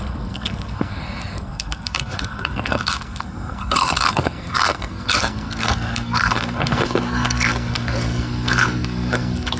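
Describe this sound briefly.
Grilled giant prawns being cracked apart by hand and eaten.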